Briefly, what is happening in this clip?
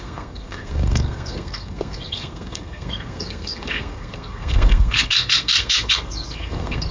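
Small songbirds give short, high chirps throughout.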